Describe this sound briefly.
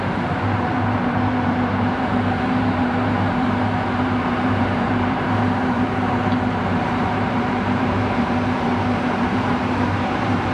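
Locomotive running steadily nearby at night, a continuous noise with several held tones.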